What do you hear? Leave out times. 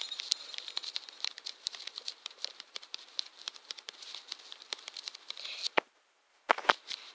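Rapid fingertip taps on a tablet touchscreen while typing on the on-screen keyboard, a quick patter of small clicks.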